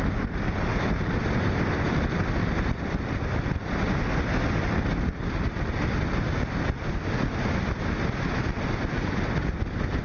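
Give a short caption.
Steady wind rush buffeting a camera microphone mounted on the outside of a moving 1941 Chevy, mixed with the car's road noise as it drives along at speed.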